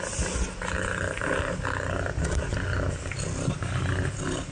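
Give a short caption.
Domestic cat purring steadily.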